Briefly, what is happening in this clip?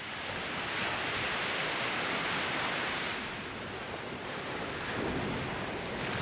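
Sea surf: waves washing in a steady hiss that swells and ebbs.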